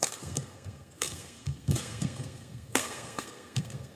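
A badminton rally: a racket strikes the shuttlecock with a sharp crack twice, about two seconds apart, with low thuds of players' footwork on the court in between.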